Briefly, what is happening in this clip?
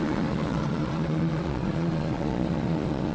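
Wabco 333FT twin-engine motor scraper's Detroit Diesel 12V-71T two-stroke diesel engines running steadily as the machine travels, heard from inside the cab.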